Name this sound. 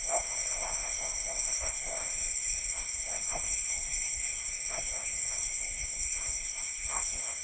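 dog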